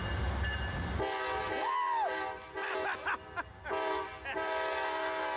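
Amtrak Genesis diesel locomotive approaching with a low rumble, then sounding its multi-note horn chord about a second in: one long blast, a couple of short ones, then another long blast.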